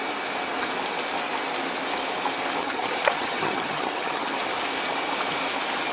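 Adhirasam, a flattened disc of sweet rice-flour dough, deep-frying in hot oil in a kadai: a steady, even sizzle of bubbling oil. One light click about three seconds in.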